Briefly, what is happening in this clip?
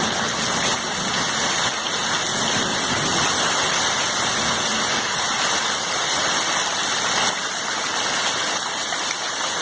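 Heavy rain falling steadily, an even, dense hiss.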